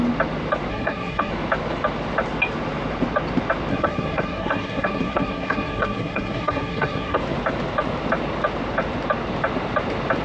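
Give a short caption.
Cab of a Scania P410 truck: the diesel engine running.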